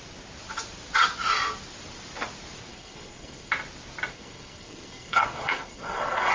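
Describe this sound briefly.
Aluminium CNC router parts being handled.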